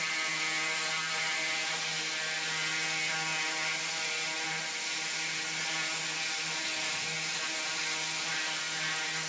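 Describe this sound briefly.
Ultra-high-pressure water jet at about 1000 bar stripping paint from steel paint-booth gratings: a loud, steady hiss of the jet over the steady drone of the high-pressure pump unit.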